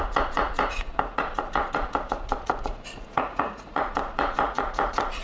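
Chef's knife rapidly slicing garlic cloves on a wooden butcher-block cutting board: quick, even knife taps on the wood, about six a second, with a brief lull about two and a half seconds in.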